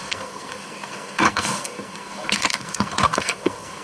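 A few light clicks, then a quick rattling cluster of them about two and a half seconds in, from beaded bracelets of glass beads and crystals being handled on the wrists.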